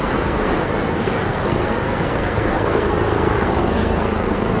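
Steady city street noise of passing traffic, engines running, getting a little louder near the end, with faint voices of people around.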